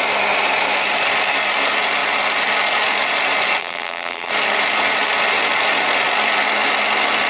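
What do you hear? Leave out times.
Small electric motor of a Scalextric Ford Cosworth slot car, run straight off a 9-volt battery, whirring steadily with its wheels spinning freely in the air.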